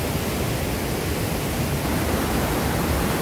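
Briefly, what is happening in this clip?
Whitewater rushing through a narrow rock channel below a waterfall.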